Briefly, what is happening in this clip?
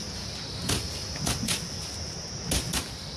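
Long wooden sticks beating a pile of dried soybean plants to thresh out the beans: eight sharp whacks, several of them in quick pairs.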